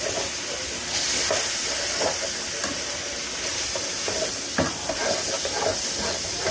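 Sliced smoked sausage, peppers and onions sizzling in a frying pan, with a spatula scraping and knocking against the pan as the food is stirred; the sharpest knock comes about four and a half seconds in.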